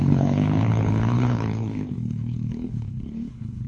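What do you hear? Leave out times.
Kawasaki Z125 single-cylinder motorcycle engine running on dirt, revving up and easing off.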